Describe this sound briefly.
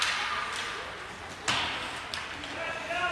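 Sounds of a youth ice hockey game in an indoor rink: indistinct shouting from players and spectators, with scattered sharp knocks of pucks and sticks against the ice and boards.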